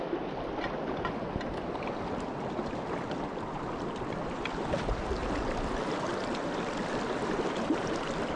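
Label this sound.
river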